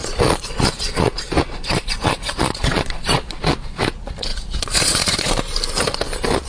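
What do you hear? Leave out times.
Close-up crunching and chewing of refrozen shaved ice.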